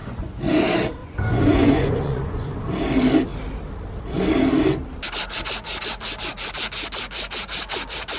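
Flat hand file rasping across a wooden knife-handle block clamped in a vise, in slow strokes a little over a second apart. About four and a half seconds in it changes to an abrasive cloth strip pulled quickly back and forth around a round metal piece, about seven even strokes a second, stopping just before the end.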